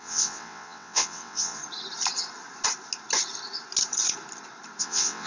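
Metal ice-cream scoop scraping through ice cream and clinking against the metal tubs of an ice-cream cart: a string of sharp clicks and short scraping sounds, about one or two a second.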